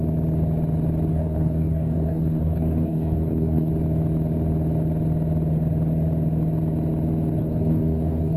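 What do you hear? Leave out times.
Piper PA-28-181 Archer II's four-cylinder Lycoming O-360 engine and propeller running loud and steady at takeoff power, heard from inside the cockpit through the takeoff roll and climb-out.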